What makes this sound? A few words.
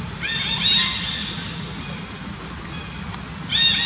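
animal calls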